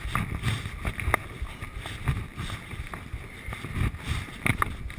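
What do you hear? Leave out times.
Giant Trance 1 full-suspension mountain bike riding down a dirt and grass forest trail: a steady rumble of the tyres rolling over the ground, broken by frequent sharp clicks and rattles from the bike as it takes bumps, with some wind noise.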